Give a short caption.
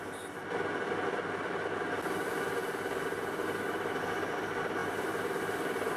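Metal lathe cutting a steel wheel blank, the tool shaving V-grooves into it: a loud, steady machining noise with a humming tone.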